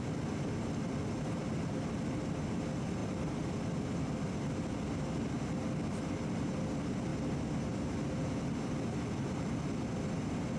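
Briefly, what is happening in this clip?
Airbus A319 cabin noise in the climb just after takeoff: the steady drone of the jet engines and rushing airflow, heard by a camera at the window over the wing, with a faint steady whine above it.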